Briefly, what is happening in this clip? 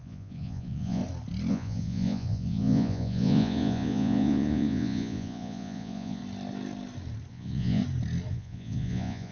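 Homemade two-wheel-drive motorcycle's engine revved hard under heavy load while bogged in deep mud and water.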